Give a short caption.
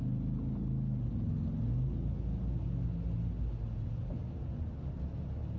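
A motor vehicle's engine running with a steady low rumble as it moves through a flooded street.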